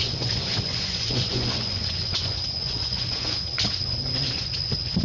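Outdoor background noise: a steady low rumble with a steady high-pitched whine over it. A few faint clicks come in the middle, and there is a short soft thump near the end.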